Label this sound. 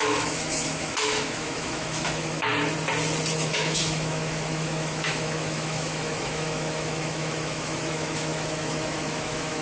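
pots and utensils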